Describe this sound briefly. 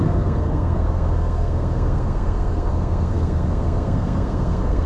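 Sherp amphibious ATV's diesel engine running steadily with a deep drone while the vehicle swims on the bay.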